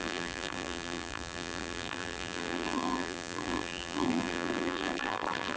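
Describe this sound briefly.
A tennis serve on a clay court: a few light ball bounces.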